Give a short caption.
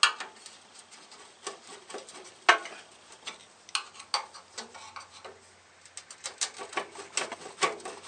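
Metal hand tools and small parts clinking and clicking against a small engine's sheet-metal shroud and flywheel screen, in irregular taps and knocks with short pauses.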